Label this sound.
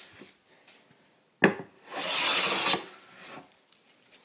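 spokeshave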